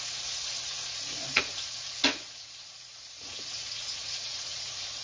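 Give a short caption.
Beef burger patties sizzling on a stovetop griddle pan, a steady high hiss. A few sharp clicks cut through it.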